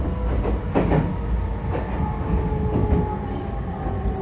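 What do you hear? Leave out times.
Interior of a Meitetsu electric commuter train running, with wheels clicking over rail joints. The motor whine slowly falls in pitch as the train slows for the next station.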